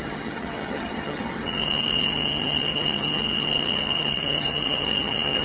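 Steady hum of a metro train standing at the platform, joined about two seconds in by a continuous high-pitched warning tone: the door-closing alarm of the platform screen doors.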